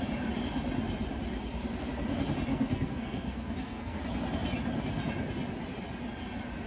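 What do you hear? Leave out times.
Indian Railways express train approaching and passing at speed.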